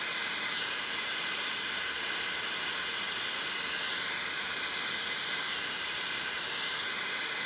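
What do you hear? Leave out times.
Funke 7M three-stage ground fountain firework burning.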